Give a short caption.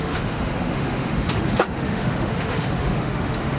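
Steady rumbling hum of an Airbus A321's cabin air and ventilation during boarding, with a few scattered clicks and knocks.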